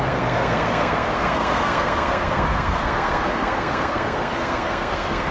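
Twin jet engines of a Boeing 777 in reverse thrust on the landing rollout: a steady rushing noise that slowly dies down.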